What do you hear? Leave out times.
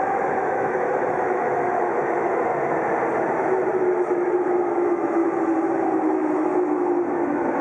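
Rinkai Line 70-000 series electric train arriving at the platform and slowing, with wheels running on the rails. Its whine falls slowly in pitch as it brakes.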